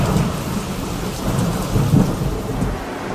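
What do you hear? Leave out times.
Thunder rumbling over steady rain.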